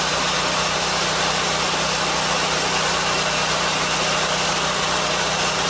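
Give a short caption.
Lucas swingblade sawmill running steadily, its engine-driven circular blade being pushed through the log on a slabbing cut.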